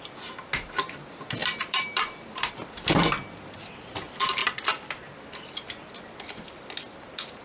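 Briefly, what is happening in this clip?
Metal clicks and clacks as an Atlas bipod with an Arca rail adapter is handled and mounted on a rifle chassis's Arca rail.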